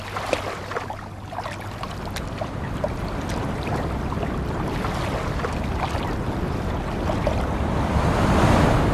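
Small waves lapping against stones at a lake's edge: a steady wash of water with many small splashes, swelling louder about eight seconds in.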